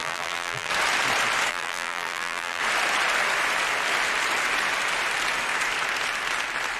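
Live audience applauding, a steady wash of clapping that thins out near the end.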